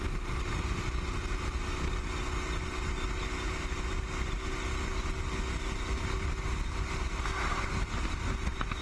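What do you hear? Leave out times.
Motorcycle cruising at highway speed: heavy wind rumble on the bike-mounted microphone over the engine and tyre noise, with a steady drone.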